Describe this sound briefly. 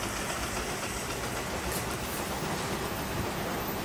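City buses running close by over steady road-traffic noise: a continuous low rumble.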